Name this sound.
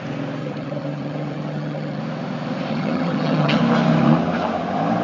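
car engine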